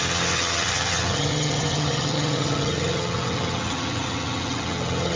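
Nitro-burning Top Fuel drag motorcycle engine running on its stand, blipped twice with the throttle, then settling into a steady idle about a second in. Its pitch sags slightly near the end.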